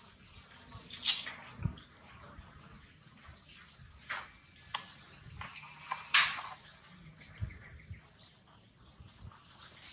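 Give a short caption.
Steady high-pitched chorus of insects, with a few sharp clicks or knocks on top.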